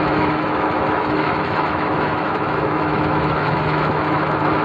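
Babbacombe Cliff Railway funicular running as a car climbs the incline: a steady mechanical hum with an even rumble from the cable haulage, unchanging in level.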